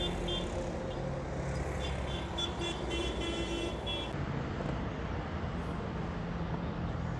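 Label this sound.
traffic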